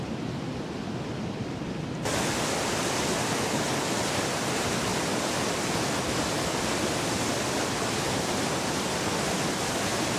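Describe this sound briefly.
A steady, dull, low rushing noise.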